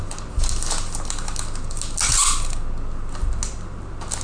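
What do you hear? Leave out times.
Trading card box and pack wrapping being torn open and crinkled as the cards are handled.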